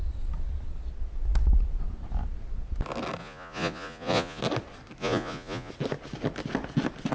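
Irregular scraping, rustling and crinkling as an insulated sensor cable is pushed and tucked behind a car's plastic interior trim panel. This starts about two and a half seconds in, after a low rumble and a single sharp click.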